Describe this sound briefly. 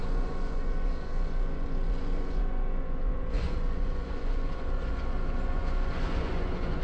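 Heavy tracked diesel land-clearing machine running steadily, with sharp knocks and cracks scattered through it.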